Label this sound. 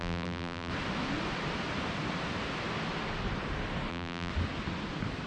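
waterfall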